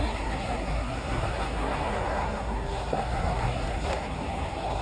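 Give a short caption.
1/8-scale electric RC off-road buggies running on a dirt track, a steady hiss of tyres and drivetrains with no clear motor whine standing out.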